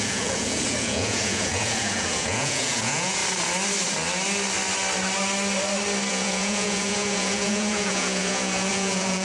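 Two-stroke gasoline chainsaw revving up and down in quick bursts, then held at a steady high speed from about halfway in as it is worked into an upholstered sofa.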